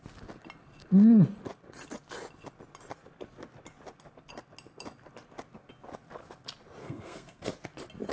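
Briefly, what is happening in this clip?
Close-up eating sounds: chewing and mouth noises, with chopsticks clicking against a plate.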